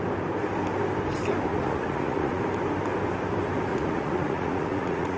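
A steady rumbling background noise with a faint low hum, unbroken throughout, and a soft rustle about one and a half seconds in.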